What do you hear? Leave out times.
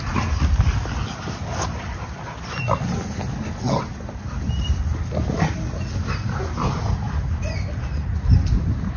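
XL American Bully dogs and puppies play-wrestling.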